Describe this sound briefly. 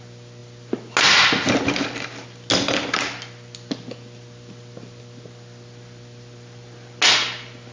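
Irregular thunks, knocks and scrapes as a leather work boot and metal caster wheels are handled on a steel workbench, over a low steady hum.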